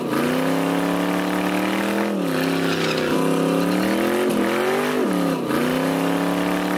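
Drag car engine revving hard during a burnout. Its pitch dips sharply and climbs back about four times as the rear slicks spin.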